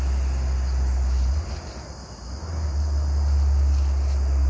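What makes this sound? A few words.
rumble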